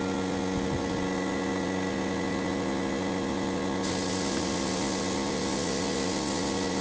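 Compressed air hissing steadily from a gravity-feed spray gun as it sprays, starting about four seconds in, over a steady machine hum.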